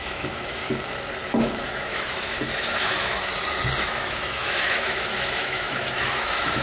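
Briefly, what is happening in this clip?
Eggplant, onion and green pepper sizzling in hot oil in a stainless steel pot, with fresh tomato sauce just added.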